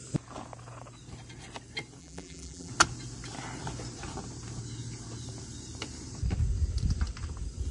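A few sharp clicks and taps of hand tools on a Yamaha Warrior 350 ATV's engine during a spark plug change, over a low steady hum. About six and a half seconds in, an irregular low rumbling comes in and grows louder toward the end.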